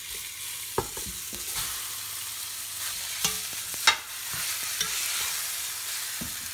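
Chunks of raw pork country-style ribs sizzling as they go into smoking-hot oil in a cast iron pot to brown. Over the steady hiss come several sharp metal clinks and scrapes from the spoon and bowl against the pot, the loudest a little past three and a half seconds in.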